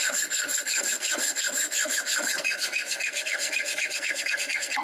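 Hacksaw cutting through a piece of elk antler, rapid, even back-and-forth rasping strokes.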